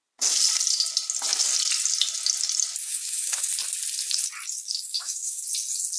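Halved pointed gourds (parwal) sizzling as they are laid into very hot mustard oil. The sizzle starts suddenly about half a second in, loudest at first, and then runs on steadily.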